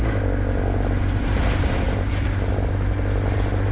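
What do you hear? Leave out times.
Alexander Dennis Enviro200 bus engine pulling under load as heard inside the bus, its pitch climbing steadily.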